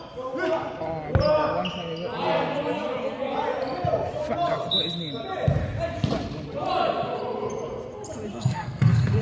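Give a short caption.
A basketball bouncing on a wooden court in a large, echoing sports hall, under near-constant talking from people close by.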